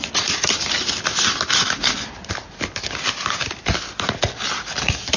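Banknotes and a paper envelope rustling and crinkling as cash is handled and stuffed, with many small sharp taps and one loud click about three-quarters of half a second in.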